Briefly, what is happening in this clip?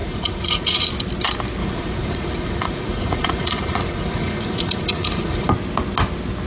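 Small metal case of a miniature kinetic art piece handled and turned in the fingers.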